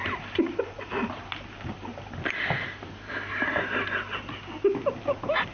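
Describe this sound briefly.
Small dogs play-fighting: a Pekingese and French Bulldog puppies giving short yips, squeals and grumbles, over scattered clicks and knocks of paws scrabbling on the floor.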